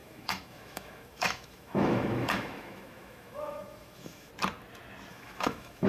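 Slime being squeezed and poked by hand: about five sharp pops, and two longer swishes that start suddenly and fade out.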